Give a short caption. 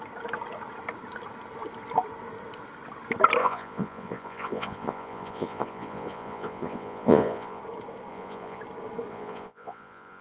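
Underwater sound picked up through a camera's underwater housing: water sloshing and gurgling over a steady hum.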